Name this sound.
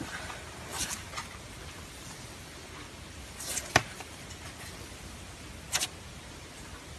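slime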